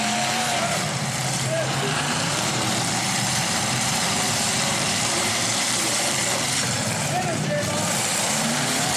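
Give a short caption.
Engines of several 1980s demolition-derby cars running and revving together, loud and continuous, their pitch rising and falling as the cars maneuver.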